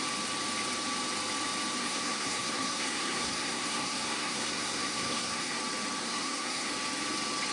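Milling machine spindle running steadily with a 2.2 mm drill feeding right through a carburettor body block: a constant motor hum with a thin steady whine.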